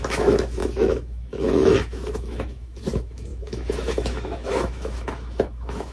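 A canvas handbag being handled and its zipper worked, with rustling and small clicks, loudest in the first two seconds.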